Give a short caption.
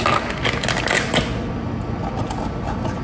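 Crinkling and crackling of a cobbler-mix pouch being handled and shaken over a mixing bowl.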